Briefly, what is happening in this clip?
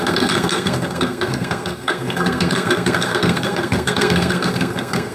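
Hand-cranked wooden automaton running: its wooden cams and followers clatter rapidly and steadily as the crank is turned, driving the figure's jackhammer up and down.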